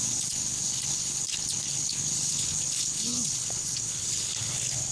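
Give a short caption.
Scattered small clicks and taps, with a few short low hums from a person's voice, over a steady high-pitched buzz.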